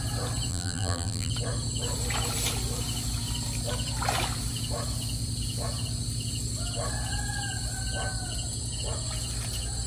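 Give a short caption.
Rural outdoor ambience: a rooster crowing several times.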